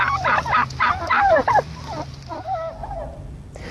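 Kandıra turkey toms in a flock gobbling: a quick run of loud warbling gobbles in the first two seconds, then fainter calls that die away.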